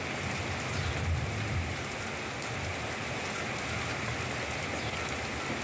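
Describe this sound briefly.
Steady rain falling.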